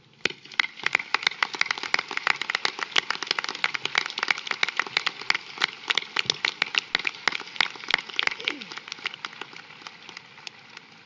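Crowd applause: many separate hand claps in an irregular patter. It starts about half a second in, then thins out and dies away near the end.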